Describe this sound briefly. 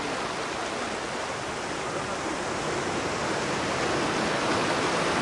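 Shallow mountain stream flowing fast over stones and small cascades: a steady rush of water.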